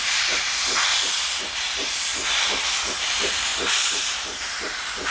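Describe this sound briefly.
A 0-4-0 saddle-tank steam locomotive working hard as it approaches, with a steady steam hiss and a regular beat of exhaust chuffs.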